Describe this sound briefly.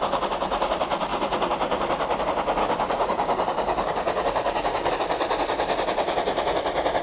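Steam locomotive working hard as it hauls a passenger train, its exhaust beating in a rapid, steady stream of chuffs. It grows a little louder as it approaches.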